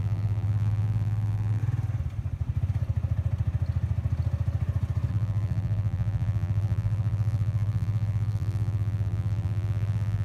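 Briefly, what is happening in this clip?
Small motorcycle engine running steadily close by, as heard riding on board.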